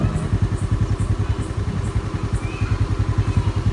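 A vehicle engine idling steadily, a rapid low pulsing. Faint high chirps repeat about twice a second through the first half.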